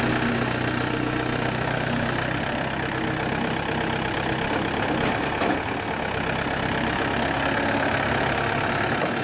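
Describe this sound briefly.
Yanmar B7 hydraulic excavator's diesel engine running steadily while the machine digs earth with its bucket.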